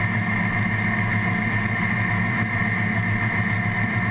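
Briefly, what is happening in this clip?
Case IH 8120 combine running at working speed while unloading wheat through its auger.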